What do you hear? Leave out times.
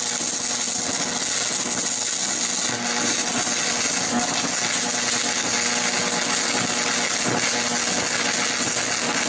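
Stick welding arc of a 6011 electrode burning steadily on a cast iron bell housing: a dense, even crackle and hiss with a faint steady hum beneath it.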